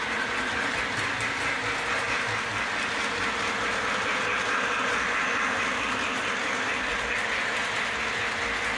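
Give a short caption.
Electric model freight train running around its track, a steady rolling clatter of wheels on the rails with a faint wavering motor hum.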